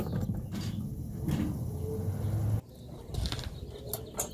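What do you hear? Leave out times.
Scattered clicks and knocks.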